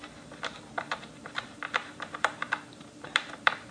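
Small, irregular clicks and ticks of a screwdriver and small screws being worked on the metal bracket inside an opened iMac, a few a second, over a faint steady hum.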